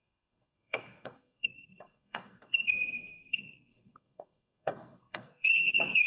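Chalk writing on a blackboard: short taps and scratches of the chalk strokes, mixed with high-pitched chalk squeaks that grow longer and louder near the end.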